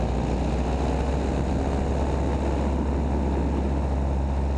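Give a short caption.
Paramotor engine running steadily close up.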